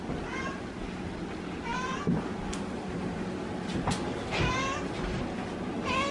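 A long-haired orange tabby cat meowing four times, the third meow the longest and loudest. A single sharp knock comes about two seconds in.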